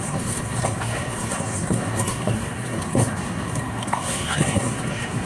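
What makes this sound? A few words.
marinating chicken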